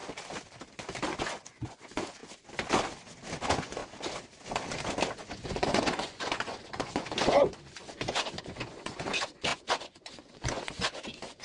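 Irregular slaps and scrapes of wet cement plaster being thrown by hand onto a concrete ceiling and worked across its surface.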